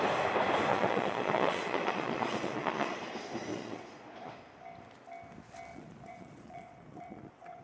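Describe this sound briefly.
Diesel railcar train passing.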